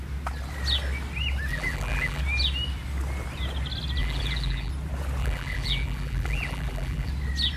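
Small birds chirping repeatedly: short downward-sliding chirps about once a second mixed with arching whistled notes, and a brief trill about three and a half seconds in, over a steady low rumble.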